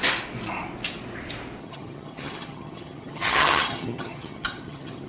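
Mouth sounds of eating noodles: one airy slurp lasting about half a second, about three and a half seconds in, as thin wheat noodles are sucked up from a bowl of broth. A few small clicks and smacks of chewing and chopsticks come around it.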